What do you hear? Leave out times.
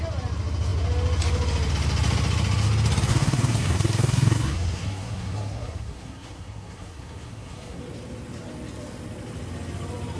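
Busy street noise.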